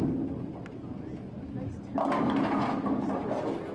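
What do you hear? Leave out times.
Bowling ball thudding onto the lane and rolling.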